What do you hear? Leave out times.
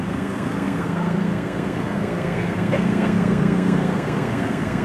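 Street traffic.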